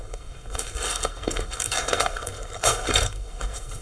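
Paper planner pages and a sticker sheet rustling and sliding under hands, with soft scattered crinkles and one sharp tap about two-thirds of the way through.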